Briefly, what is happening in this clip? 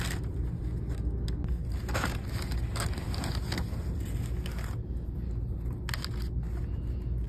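Intermittent rustling and crinkling of packaging as a gift box, its ribbon and a cotton dust bag are handled and opened, with a few light clicks.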